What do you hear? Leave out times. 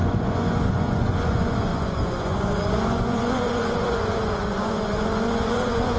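DJI Phantom quadcopter's motors and propellers whining in flight, heard from the on-board camera.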